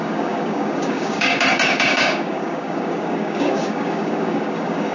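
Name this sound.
metal knock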